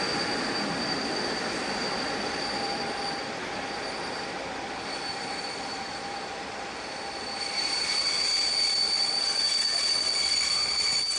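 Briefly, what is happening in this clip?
Electric-locomotive-hauled passenger train with double-deck coaches pulling into the station.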